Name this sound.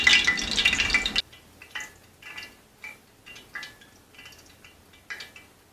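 frying oil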